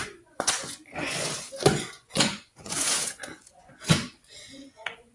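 Hands kneading and folding a large mass of homemade slime with small foam beads in it, giving a series of wet squelches and slaps, roughly one every half second.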